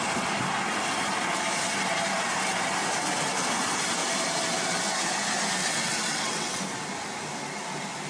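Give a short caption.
LMS Black Five steam locomotive 45231, a 4-6-0, running beneath the bridge.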